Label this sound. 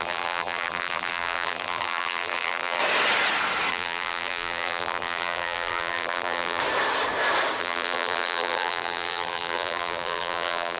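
jet airliner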